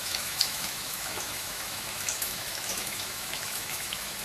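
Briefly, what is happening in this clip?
Briouats, filled pastry triangles, deep-frying in a pan of hot oil: a steady sizzle with scattered crackling pops.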